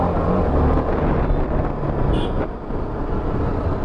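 The TVS Apache RR 310's single-cylinder engine running under throttle as the bike picks up speed, mixed with wind noise, with a brief high-pitched beep about halfway through.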